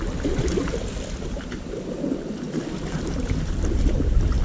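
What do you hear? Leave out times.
Sea water washing against a rocky shore, with wind buffeting the microphone in low rumbling gusts and a few short knocks.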